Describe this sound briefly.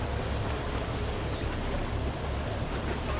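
Boat engine running steadily under a wash of water and wind noise.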